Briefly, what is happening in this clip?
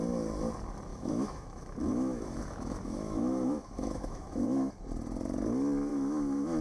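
Dirt bike engine being ridden hard off-road, its revs rising and falling over and over as the throttle is worked, with clattering knocks mixed in.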